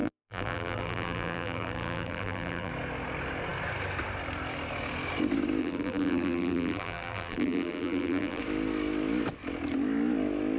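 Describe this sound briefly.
Motorcycle engine running under load as it is ridden, its pitch rising and falling again and again with the throttle, over steady riding noise.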